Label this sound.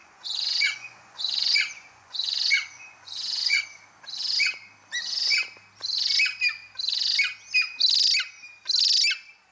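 golden eagle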